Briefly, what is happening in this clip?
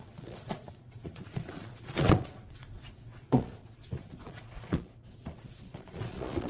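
Long cardboard shipping box being opened and handled: flaps rustling and scraping, with scattered knocks and thumps.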